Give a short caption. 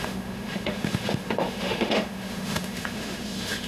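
Rummaging through stored items: scattered knocks, clicks and rustles.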